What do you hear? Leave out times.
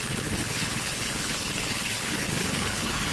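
Impact wrench driving the forcing bolt of a steering wheel puller.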